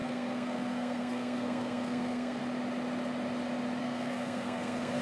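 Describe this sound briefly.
A John Deere 5830 self-propelled forage harvester chopping corn at work, its engine and chopper running under load as it blows silage into a truck: a loud, steady drone with a strong constant hum.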